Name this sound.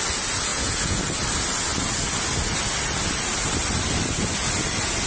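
waterfall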